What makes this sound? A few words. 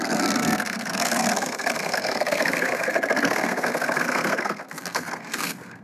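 chain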